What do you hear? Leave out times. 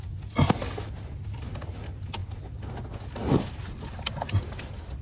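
Scattered small clicks and knocks of a fuel injector and its fuel rail being worked loose by hand.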